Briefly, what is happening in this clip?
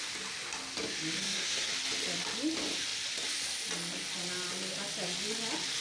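Potato and chickpea curry frying and sizzling in a pan while a metal spatula stirs it, with a few light knocks of the spatula against the pan, as salt and turmeric are mixed in.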